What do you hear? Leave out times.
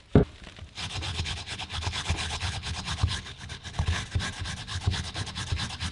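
Abrasive rubbing on the metal parts of an antique hand-cranked grinder. First comes light scraping with scattered small clicks.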